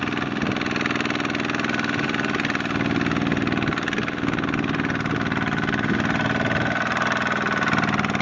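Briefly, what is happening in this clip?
Single-cylinder Kubota diesel of a two-wheel walking tractor running steadily under load as it hauls a trailer of rice sacks through mud and over dirt, with the wheels churning mud.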